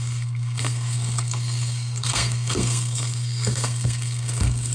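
Loose plastic shrink wrap crinkling and crackling as it is handled along with a cardboard record jacket, with a few sharper clicks and taps about two and four and a half seconds in.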